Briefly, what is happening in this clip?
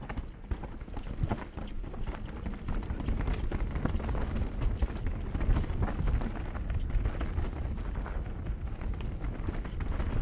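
Mountain bike riding fast down a rocky dirt singletrack: tyres crunching over stones and roots, with a constant clatter of knocks and rattles from the bike over the bumps and wind rumbling on the microphone.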